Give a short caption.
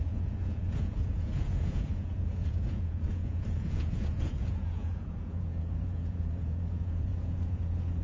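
Motor vehicle running at a steady pace: a steady low engine drone with road and wind noise.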